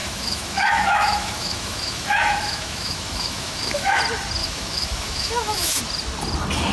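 A small Biewer Terrier giving about four short, sharp barks spread over a few seconds. A faint high chirp repeats about twice a second behind them, and there is a single sharp click near the end.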